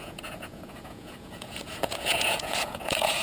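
Handling noises: quiet at first, then a few short scrapes and clicks in the second half, the loudest about three seconds in.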